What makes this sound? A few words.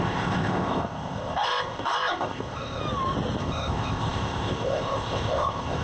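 vehicle horn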